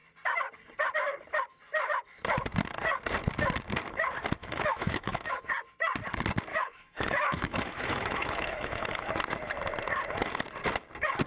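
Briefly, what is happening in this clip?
Traxxas radio-controlled truck driving over grass, heard from a camera mounted on it: its running gear and wind on the microphone make a loud, dense noise.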